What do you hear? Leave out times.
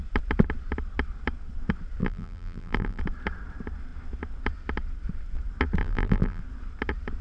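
Mountain bike rattling over a rough dirt trail, picked up on a mounted action camera: a steady low wind rumble with a dense, irregular scatter of knocks and clicks from the bike and the ground.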